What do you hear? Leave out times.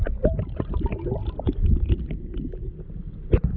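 Shallow creek water running over stones, first a bright rushing hiss at the surface.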